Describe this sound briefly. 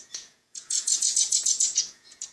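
Common nightingale fledglings giving begging calls as they are hand-fed.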